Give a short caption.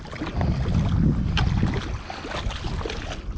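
Wind rumbling on the microphone and water splashing around a man wading in a river's shallows to land a hooked fish.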